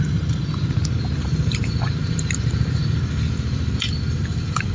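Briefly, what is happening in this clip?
A person chewing firm, unripe nam-nam fruit.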